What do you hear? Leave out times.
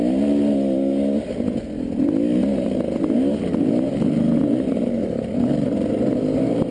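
Off-road dirt bike engine ridden up a rocky trail, its revs rising and falling constantly with the throttle.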